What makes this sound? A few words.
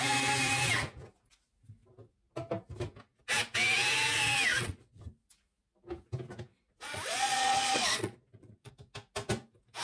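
electric screwdriver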